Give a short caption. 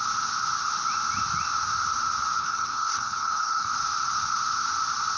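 Chorus of 17-year periodical cicadas: a steady, unbroken drone of countless insects singing together, without rising or falling.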